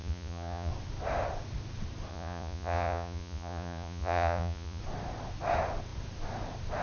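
A sleeping child breathing softly and evenly. There are about five breaths, each a quieter in-and-out pair, roughly every one and a half seconds.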